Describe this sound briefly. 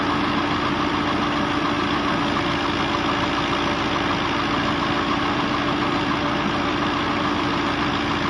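Dabang 85 tractor engine running steadily while it drives a wheat thresher, the thresher's drum and blower adding a continuous machine whir and the rush of blown straw.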